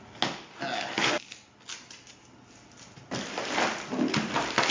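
A cardboard box being torn open with a key: a sharp click and short scrapes through the packing tape in the first second and a half, a pause, then about two seconds of cardboard and tape ripping and crunching as the box gives way.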